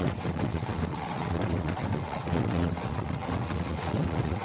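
A moving passenger train's steady running rumble, with wind buffeting the microphone at the open door or window of the coach.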